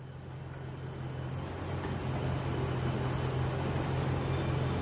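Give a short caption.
Chevrolet C4 Corvette V8 being cranked on a jump start.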